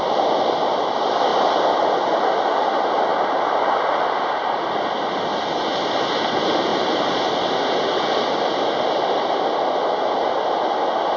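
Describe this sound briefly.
Sea waves breaking on the shore and washing up the beach.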